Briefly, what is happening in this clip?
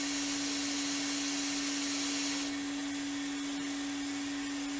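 RF4 RF-H2 hot air rework station blowing at 50% airspeed while desoldering a MOSFET.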